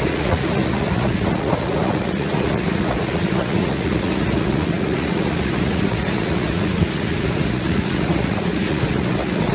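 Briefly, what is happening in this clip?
Regal 2500 motorboat's engine running under way, a steady hum with water rushing past the hull and wind on the microphone.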